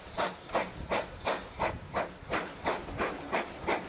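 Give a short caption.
BR Standard Class 2 steam locomotive working under steam.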